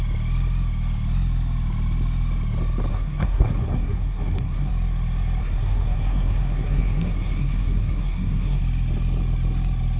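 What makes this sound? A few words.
motorcycle engine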